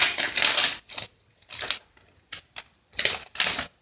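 Paper rustling and crinkling in short bursts as a paper envelope is opened and the cards inside are pulled out and handled. The rustling is busiest in the first second, with another burst about three seconds in.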